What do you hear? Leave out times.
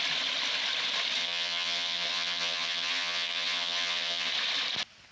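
Small rocky stream splashing and trickling over stones in a little cascade, a steady rush of water.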